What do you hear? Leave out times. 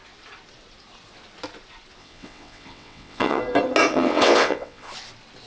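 Metal cooking pots clanking.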